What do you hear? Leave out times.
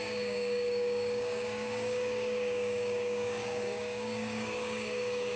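Upright vacuum cleaner switched on.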